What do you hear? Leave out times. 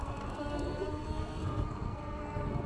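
Sur Ron X electric motorbike's motor whining steadily while riding, over heavy wind rumble on the microphone.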